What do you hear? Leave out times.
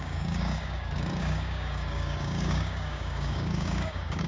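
Small engine of a tracked mini stand-on skid steer running.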